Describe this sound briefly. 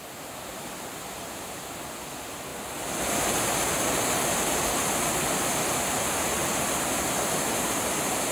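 Fast mountain river rapids rushing over boulders.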